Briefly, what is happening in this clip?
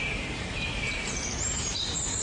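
A songbird singing.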